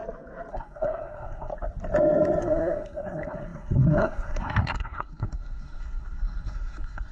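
Muffled water noise heard through a camera held underwater in the sea: sloshing and gurgling with a louder surge about three and a half seconds in. Then lighter sloshing as the camera comes up among people wading in the shallows.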